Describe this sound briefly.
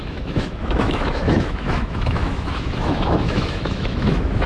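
Wind buffeting the microphone of a camera worn by a skier skiing downhill, with the skis scraping and carving over packed snow.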